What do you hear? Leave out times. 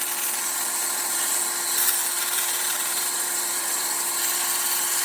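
Bandsaw running and cutting curves through a stack of thin wooden boards, a steady machine hum with the sound of the blade in the wood.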